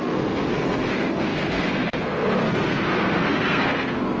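Film soundtrack of an air raid: propeller warplane engines drone loudly, with several rising and falling pitch glides as aircraft pass and dive.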